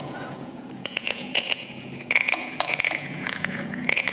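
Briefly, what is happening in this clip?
Dry baked clay crunching as it is bitten and chewed.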